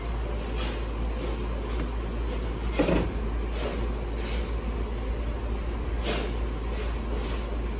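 Steady low hum of a dining room, with a few light clicks of a fork and knife on a plate and one louder knock about two and a half seconds in.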